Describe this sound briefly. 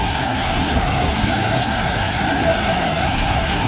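DarwinFPV CineApe35 cinewhoop quadcopter's motors and ducted propellers whining in flight.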